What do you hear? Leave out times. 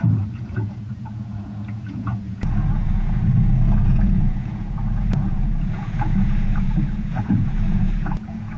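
Sounds on a small aluminium fishing boat on open water: water lapping and gurgling against the hull over a low steady hum, with small knocks and clicks.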